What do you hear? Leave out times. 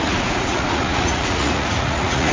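Diesel engine of a Mitsubishi Fuso Fighter truck running as the truck pulls slowly away, over steady road traffic noise.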